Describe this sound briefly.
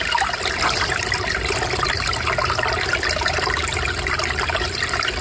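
Small, shallow woodland creek trickling and babbling over stones, a steady, even flow of water.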